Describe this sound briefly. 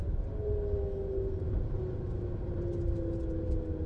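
MAN Lion's Coach running along the road with a steady engine and road rumble.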